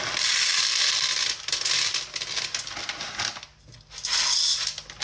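Dried beans pouring from a crinkling plastic bag into a cooker pot: a rattling rush for about three seconds, a pause, then a shorter pour near the end.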